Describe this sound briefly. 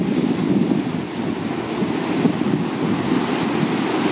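Ocean surf breaking against a sea arch and the rocky shore: a continuous rush that swells and eases as the waves come in.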